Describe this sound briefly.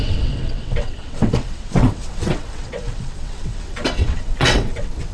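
A few light knocks and clicks at uneven intervals over a low room hum.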